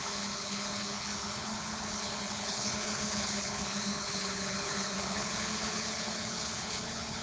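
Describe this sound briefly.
Multirotor drone's propellers and motors buzzing steadily in flight, the pitch drifting up and down as the motors adjust speed to hold position.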